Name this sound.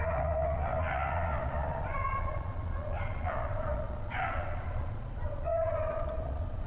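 dog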